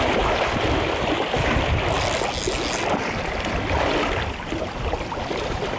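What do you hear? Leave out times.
River current rushing steadily, with a hooked fish splashing at the surface.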